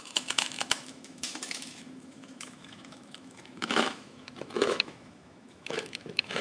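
A person biting into and chewing a whole-grain crispbread close to the microphone: a dense run of sharp, crackling crunches in the first two seconds, then shorter bursts of crunching chews a few times after.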